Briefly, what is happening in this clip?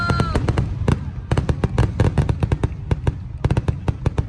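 Aerial fireworks going off in a rapid barrage: dense sharp crackles and pops over a continuous low rumble of bursting shells.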